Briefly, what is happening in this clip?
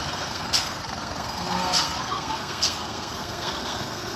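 Diesel engine of a heavy crane tow truck running as it pulls slowly past and away.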